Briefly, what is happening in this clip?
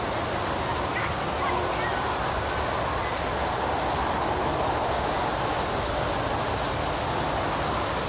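Outdoor meadow nature ambience: a steady, even background hiss.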